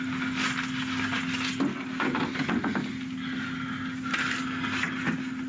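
Handling noise in a closet: rustling and scattered knocks as things on a shelf are moved about, over a steady low hum.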